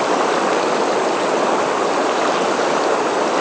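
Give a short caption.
Fast main-stem river rapids rushing steadily, whitewater churning over a rocky bed.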